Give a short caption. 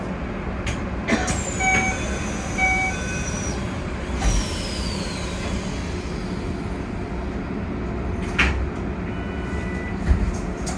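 Keikyu 1000 series electric train standing at a platform, heard from the driver's cab: a steady hum with scattered clicks and thumps, a few short beeps and a couple of brief falling tones.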